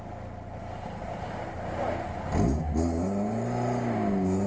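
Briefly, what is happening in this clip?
Lada Niva engine revving hard while the car pushes through deep mud.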